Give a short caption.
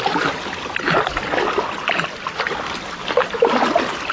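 Kayak paddle strokes in calm lake water: a steady rhythm of blades dipping and splashing, with water trickling and dripping off the paddle between strokes.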